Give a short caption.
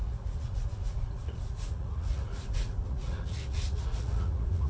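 Fingers rubbing oil through a long, thick, coarse beard and the skin beneath it, giving an uneven scratchy rustle of hair. Underneath is a steady low hum.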